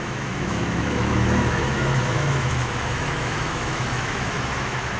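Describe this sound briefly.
Street traffic passing.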